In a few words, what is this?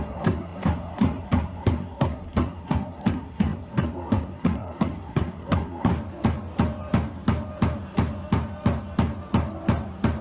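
cheering section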